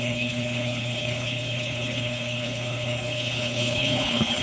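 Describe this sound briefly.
Handheld stick blender running steadily in soap batter, blending it past a medium trace.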